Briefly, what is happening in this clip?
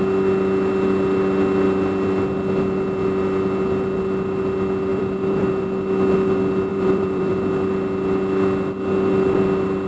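FPV aircraft's motor and propeller droning steadily, recorded by the onboard camera, holding a few fixed pitches over a rush of air, its level swelling slightly now and then.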